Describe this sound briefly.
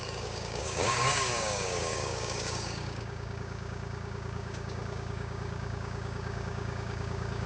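Two-stroke chainsaw cutting through a log, its engine pitch dipping and recovering again and again as the chain loads up in the wood.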